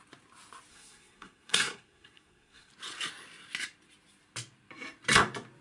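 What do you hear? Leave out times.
Metal instrument chassis sliding and scraping out of its sheet-metal case, with several sharp knocks and clicks as it is handled.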